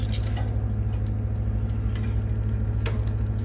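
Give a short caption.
Scattered small, irregular clicks and ticks over a steady low hum.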